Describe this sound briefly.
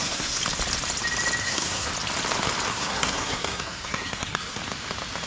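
Heavy rain falling on a tent's fly, heard from inside the tent as a dense, steady patter.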